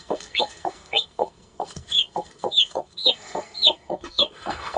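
A broody mother hen clucking in a steady run of short low clucks, several a second, while newly hatched chicks peep about ten times in high, quick chirps that rise or arch in pitch.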